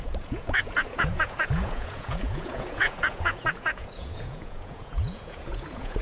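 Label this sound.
duck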